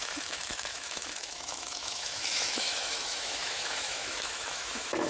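Food sizzling in oil in a wok: a steady crackling hiss from a stir fry of rice and vegetables, getting louder about two seconds in, with a brief louder knock near the end.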